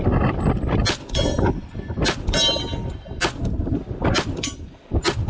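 .45 ACP pistol firing about five shots, roughly a second apart. After two of the shots a steel target rings briefly with a metallic clang.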